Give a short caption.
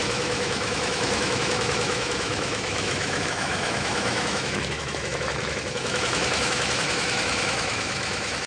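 The straight-six engine of a 1947 Chevrolet pickup running steadily just after starting up for the first time after sitting more than ten years.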